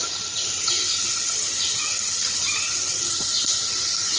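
Cumin, fennel and mustard seeds sizzling in hot mustard oil with a pinch of asafoetida just added, a steady faint hiss with a few small pops, one sharper near the end. This is the tempering stage, the spices roasting in the oil before onion goes in.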